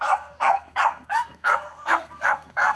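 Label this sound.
dog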